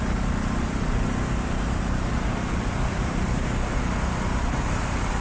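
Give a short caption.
Steady hum of road traffic, an even wash of noise that does not change through the stretch.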